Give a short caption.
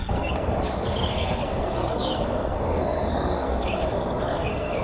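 Steady loud rushing noise from the outdoor nest-cam microphone.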